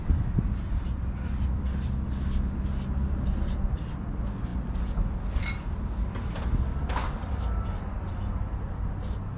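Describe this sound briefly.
Low rumble of a motor vehicle engine running nearby.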